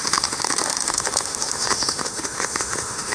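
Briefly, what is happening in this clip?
A small plastic spice sachet crinkling and crackling as it is torn open and squeezed to pour powder onto a spoon.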